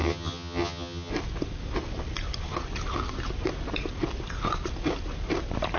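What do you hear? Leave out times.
Close-up biting and chewing of packed matcha shaved ice: a dense, irregular run of sharp crunches and crackles as the frozen ice breaks between the teeth.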